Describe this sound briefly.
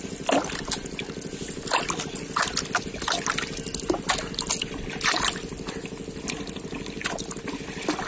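Pond water splashing and sloshing around a plastic bottle float as it is jerked about by a hooked fish.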